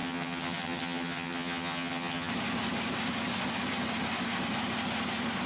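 1964 Harley-Davidson Sportster XLCH's air-cooled ironhead V-twin idling steadily.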